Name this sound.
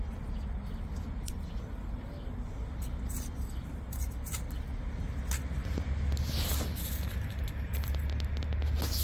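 garden trowel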